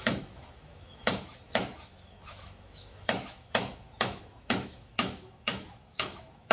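A hammer striking, about a dozen sharp blows: two close together at the start, a couple more after a second, then a steady run at roughly two blows a second.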